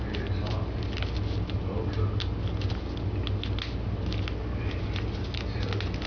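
A sheet of printer paper being folded and creased by hand, giving many short, irregular crinkles and clicks over a steady low hum.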